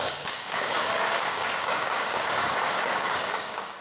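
Audience applauding, starting a moment in and fading out near the end.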